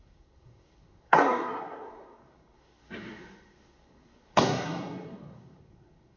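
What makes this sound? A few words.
percussion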